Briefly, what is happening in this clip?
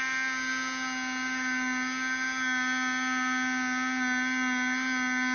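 Dremel oscillating multi-tool running steadily as its blade cuts through a plexiglass aircraft canopy, the plastic melting at the cut. It gives a high, even whine.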